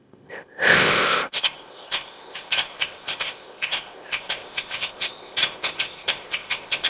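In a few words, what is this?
monitor lizard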